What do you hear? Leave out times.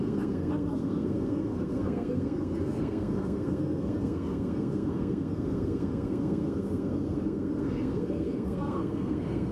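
Steady cabin drone of a jet airliner on its descent to land, heard from inside the passenger cabin: engine noise and rushing air, with a few steady hums beneath the roar.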